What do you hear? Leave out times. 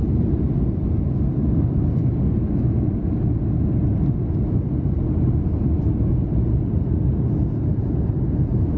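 Airliner's jet engines at takeoff power, heard from inside the cabin as a loud, steady rush.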